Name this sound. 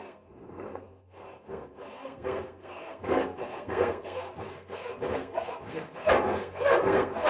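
hand saw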